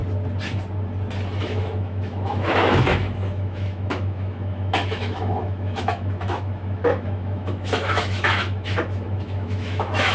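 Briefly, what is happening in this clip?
Metal palette knife and cake scraper working buttercream on a cake turntable: scattered sharp clicks and knocks of the blade against the tub and turntable.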